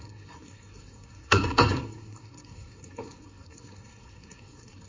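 Wooden spatula stirring through a wet curry in a pan, with two sharp knocks close together a little under one and a half seconds in and a lighter knock about a second later.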